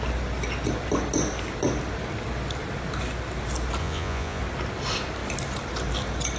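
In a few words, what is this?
fork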